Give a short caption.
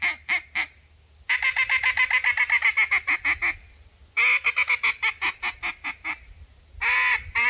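Rich-N-Tone (RNT) Micro Hen duck call blown in strings of rapid, reedy quacks, each string starting loud and tapering off.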